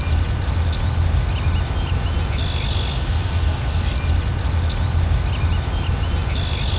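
Wild birds calling in the distance: thin high whistled notes, a falling note and short buzzy trills, the same pattern coming round about every four seconds. Under them runs a steady low rumble.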